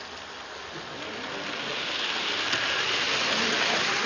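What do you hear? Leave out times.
Model train rolling along the track past the microphone.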